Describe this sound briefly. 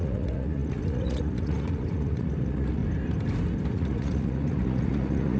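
Airbus A320 rolling out on the runway just after touchdown, heard from inside the cabin.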